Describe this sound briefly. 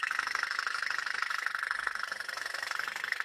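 Pop-pop boat's little steam engine running, popping in a fast, even rhythm that keeps on steadily.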